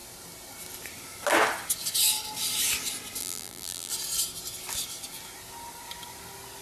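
Hands handling a Kingston XS1000 portable SSD and its USB cable. There is a sharp clack about a second in, then light rubbing and scraping, with a smaller click about four and a half seconds in.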